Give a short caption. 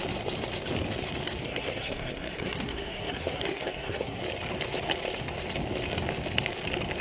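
Montague Paratrooper Pro mountain bike rolling along a gravel and dirt trail: a steady rumble from the tyres and riding, with scattered sharp clicks and rattles, slowly getting quieter.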